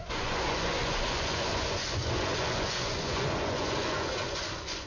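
White box truck's roof striking the steel railroad bridge and peeling off, heard through the traffic camera's microphone as a loud, steady rush of scraping, tearing noise that starts suddenly and lasts about five seconds, with no single sharp bang.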